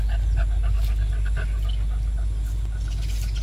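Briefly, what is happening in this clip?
Beagle panting after running, tired out; faint bird chirps over it.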